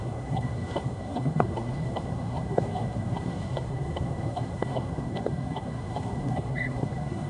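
Opel Mokka-e's parking-sensor beeps sounding while the car reverses under its automatic park assist: short, evenly spaced pips about two and a half a second, over a low cabin rumble. A single higher chime sounds near the end.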